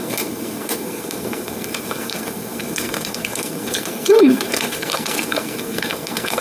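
Light crinkling and small clicks of a candy package being handled, with faint chewing of a Mike and Ike candy and a brief hum of the voice about four and a half seconds in.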